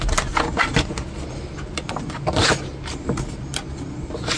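Pages of a paperback book being turned and handled: soft paper rustles and light flicks, with one longer swish of a page about two and a half seconds in.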